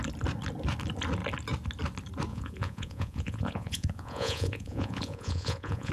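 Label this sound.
chewing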